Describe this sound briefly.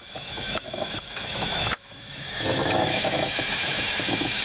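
Steady hiss of escaping steam from a small 1918 Henschel narrow-gauge steam tank locomotive.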